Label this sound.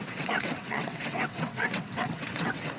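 dog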